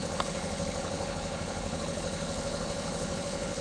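WAECO compressor-type truck parking air conditioner running: a steady hum with a fast low pulsing under a steady mid-pitched tone. A small click about half a second in.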